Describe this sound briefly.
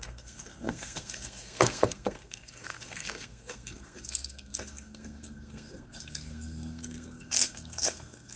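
Eating utensils clicking and clinking against a bowl and plate.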